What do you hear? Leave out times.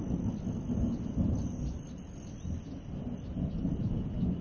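Thunder over falling rain.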